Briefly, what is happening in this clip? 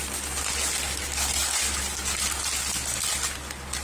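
Thin tissue wrapping paper rustling and crinkling in irregular bursts as it is handled and smoothed flat by hand.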